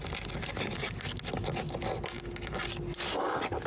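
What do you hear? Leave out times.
Handling noise from a phone being moved about.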